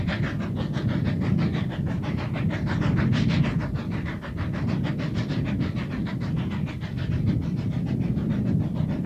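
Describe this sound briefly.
Narrow-gauge steam locomotive chuffing as it pulls away with a goods train, the exhaust beats getting quicker as it gathers speed.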